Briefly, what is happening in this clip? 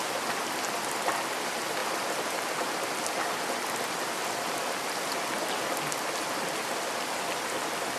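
Steady rain falling, an even unbroken hiss of drops.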